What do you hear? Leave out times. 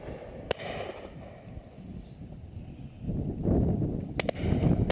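Shotgun shots: a couple early on.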